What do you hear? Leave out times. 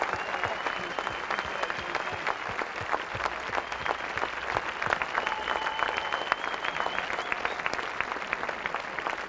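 Large audience applauding.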